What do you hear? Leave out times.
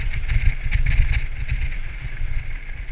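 Mountain bike descending a dirt trail at speed: wind buffets the handlebar-mounted camera's microphone in a steady low rumble, while the tyres run over dirt and stones and the bike rattles and knocks over the bumps.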